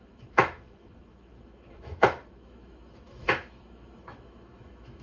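Kitchen knife chopping root vegetables on a wooden cutting board: three sharp knocks roughly a second and a half apart, then a faint fourth.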